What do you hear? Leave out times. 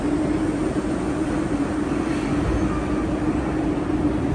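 MBTA Red Line subway train: a steady hum over a heavy low rumble.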